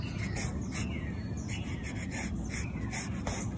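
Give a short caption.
Pencil sketching on a sketchbook page: a faint run of short scratching strokes of the lead on paper.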